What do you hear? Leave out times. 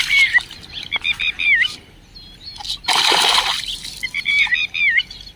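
A hooked giant snakehead splashing and thrashing through shallow, weed-choked water as it is reeled in, in a series of separate splashes.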